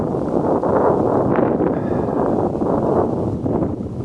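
Steady wind noise on the microphone with water lapping against a kayak hull on choppy water, with one brief sharp sound about one and a half seconds in.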